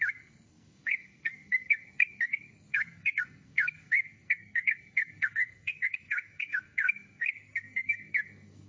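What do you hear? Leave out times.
Yellow-vented bulbul (trucukan) singing in full voice: long runs of quick, chattering whistled notes, phrase after phrase with only brief pauses between them.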